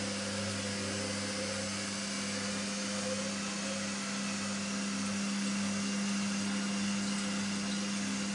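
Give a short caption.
Siemens 6127 front-loading washing machine on its Easy Care final spin: a steady high-speed hum with a low throbbing drone underneath. The machine shakes somewhat on the spin because it no longer sits fully stable after being moved and re-levelled.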